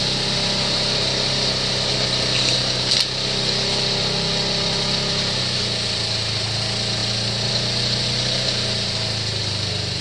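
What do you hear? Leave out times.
Side-by-side UTV engine running steadily at low trail speed, heard from on board.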